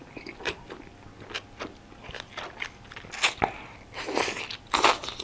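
Close-miked eating of mala soup noodles: a brief slurp of noodles right at the start, then wet chewing with many small clicks. A few louder wet bursts come near the end.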